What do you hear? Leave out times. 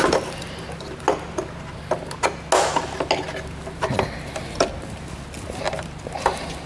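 Scattered plastic clicks and taps as wiring-harness clips are pried off the back of a 2020 Jeep Grand Cherokee taillight housing and its connector is unplugged.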